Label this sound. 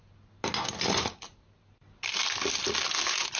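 plastic packaging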